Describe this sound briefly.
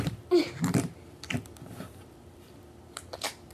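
Slime being squeezed and pushed into a clear plastic tub, making wet clicks and pops as air pockets in it burst.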